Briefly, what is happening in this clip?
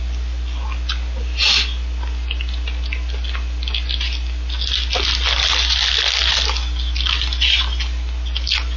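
Close-up chewing of a fried shrimp-patty burger (Lotteria shrimp burger).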